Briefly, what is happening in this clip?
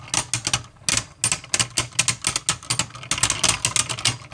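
Two spinning Beyblade Burst tops clashing against each other in a plastic stadium.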